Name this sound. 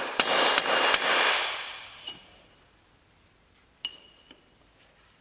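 circlip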